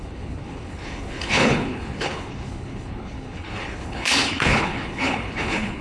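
Karate gi snapping with fast strikes and blocks during a kata, mixed with thuds of bare feet on the dojo floor. The two loudest snaps come close together, about half a second apart, a little past the middle, with several softer ones around them.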